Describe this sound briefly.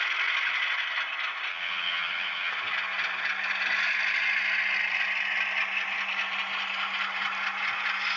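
Model train rolling along the layout's track: a continuous rapid rattle of the freight cars' small wheels over rail joints and turnouts.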